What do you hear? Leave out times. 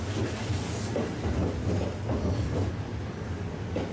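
Kintetsu limited express electric train passing close by: wheels clattering over rail joints over a steady rumble.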